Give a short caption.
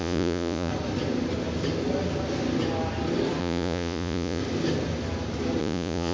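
Speedway motorcycles' 500 cc single-cylinder methanol engines running in a race, heard as a steady engine drone.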